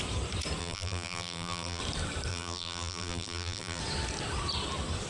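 Outdoor ambience: a steady low rumble of wind on the microphone, a single sharp click about half a second in, and a few faint high bird chirps.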